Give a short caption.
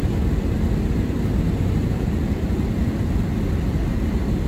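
Steady low rumble of an Airbus A320-200 heard from inside the passenger cabin: engine and airflow noise, with a faint steady hum on top.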